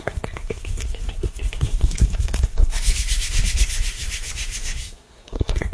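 Close-miked ASMR mouth sounds: quick wet clicks and pops for about three seconds, then about two seconds of fast, even rubbing strokes right at the microphone. The rubbing cuts off suddenly, there is a short silence, and the clicks resume near the end.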